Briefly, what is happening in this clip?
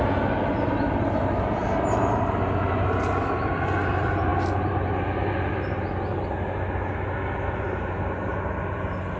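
Steady mechanical drone of a running machine.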